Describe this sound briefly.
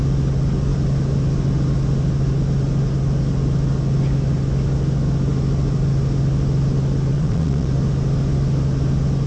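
Helicopter in flight heard from inside the cabin: a loud, steady drone of engine and rotors with a strong low hum.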